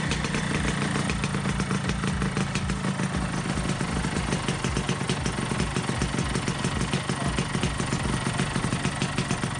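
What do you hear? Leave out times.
Vespa PX210's two-stroke single-cylinder engine running steadily at idle on its first run after a full restoration.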